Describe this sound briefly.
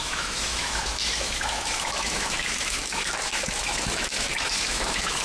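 Meltwater dripping and trickling inside a rock railway tunnel: a steady splashy hiss with many small scattered drips.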